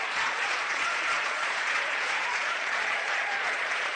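Live theatre audience applauding with dense, steady clapping.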